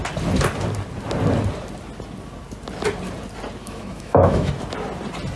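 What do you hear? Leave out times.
Scattered rustling and soft knocks.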